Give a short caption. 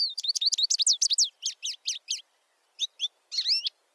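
American goldfinch singing: long runs of rapid, high twittering and warbling notes, in phrases broken by short pauses.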